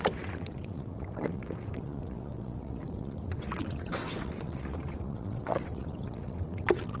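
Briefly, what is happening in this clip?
Water lapping against a small boat's hull, with frequent short slaps and splashes over a faint, steady wash.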